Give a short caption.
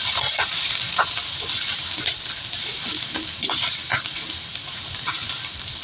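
Cooking in a non-stick wok: a green slotted spatula and a wooden spoon knock and scrape against the pan as food is moved around.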